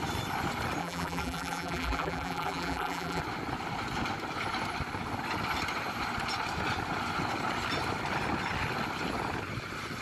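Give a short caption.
Heavy machinery working rock: the diesel engines of tracked excavators and a mobile stone crusher run steadily.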